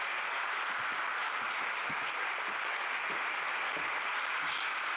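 Audience applauding steadily, a dense, even round of clapping.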